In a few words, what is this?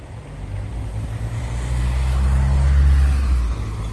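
vehicle engine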